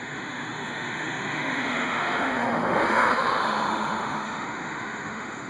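A vehicle passing by: a noise that swells up, peaks about halfway through and fades away.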